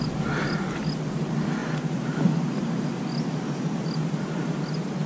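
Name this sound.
animal chirping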